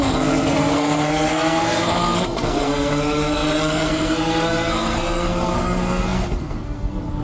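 Single-turbo (64 mm) Nissan 370Z's 3.7-litre V6 accelerating hard at full throttle, heard from inside the car. The engine note climbs steadily, drops at upshifts about half a second and two and a half seconds in, and the engine backs off about six and a half seconds in.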